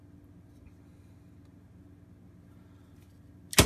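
Ganzo G7531-CF folding knife flicked open: one sharp, loud click near the end as the blade snaps open and locks. The action is stiff.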